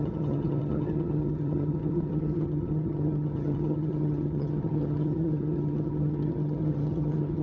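Inside the cabin of an Airbus A320-214 taxiing, its CFM56 engines idling: a steady hum with a constant tone. Near the end there is a single click and the tone steps up slightly in pitch.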